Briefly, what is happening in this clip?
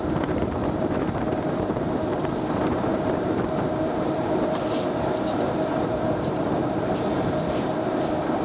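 A boat's engine running with a steady, unchanging drone, heard on board over the rush of water and wind.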